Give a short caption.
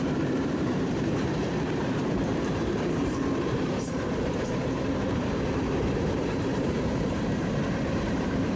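Tank cars and boxcars of a passing freight train rolling by at speed: a loud, steady noise of steel wheels on the rails.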